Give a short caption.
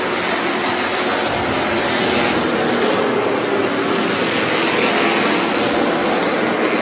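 Bandolero race cars running laps at a distance: a steady, even noise with a faint engine hum underneath.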